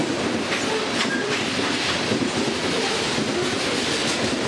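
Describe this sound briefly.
Covered hopper cars of a BNSF freight train rolling past close by: a loud, steady rumble of steel wheels on rail, with regularly repeating clicks as the wheel sets pass over the rail joints.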